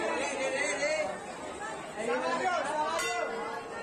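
A crowd chattering, with a hanging brass temple bell struck once a little after three seconds in and ringing on.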